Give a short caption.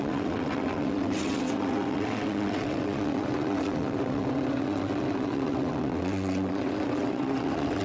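Race car engine heard from inside the car's cockpit, running hard during a race.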